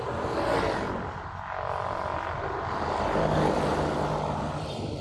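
Motor scooters riding in city traffic: engines running under heavy wind rush across the microphone. An engine note comes up about three seconds in, and the noise eases near the end.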